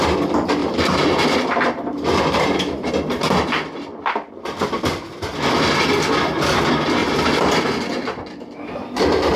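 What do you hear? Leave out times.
Fast foosball play on a wooden table: plastic players on spun rods strike the ball, with rapid clacking and knocking of ball, figures and rods.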